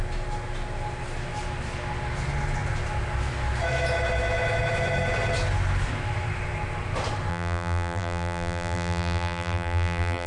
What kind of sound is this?
Small General Store